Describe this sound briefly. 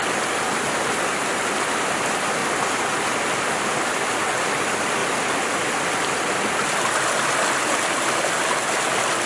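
Rushing water of a rocky mountain stream and small waterfall, a steady wash.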